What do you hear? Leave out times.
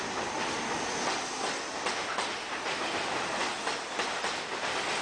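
R62A subway train pulling out of the station and running past at speed, its wheels clattering over the rail joints.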